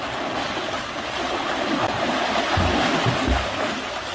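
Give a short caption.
Water pouring from a spout into a shallow pool and splashing.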